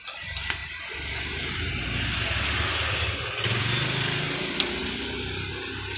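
A motor vehicle engine running, its pitch rising about three and a half seconds in, with one sharp click about half a second in.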